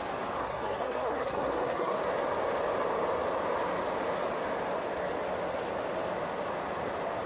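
Boeing 767-300ER jet airliner's turbofan engines running at taxi power: a steady jet rush that swells a little about midway and then eases back.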